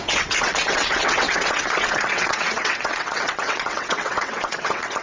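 A crowd applauding the unveiling of a bronze door, many hands clapping in a dense, steady patter that starts suddenly.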